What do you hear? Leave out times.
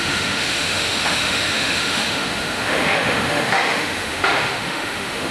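Factory hall noise: a steady hiss with irregular knocks and clanks throughout.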